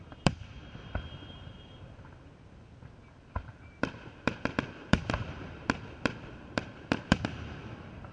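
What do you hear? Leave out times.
Aerial firework shells bursting.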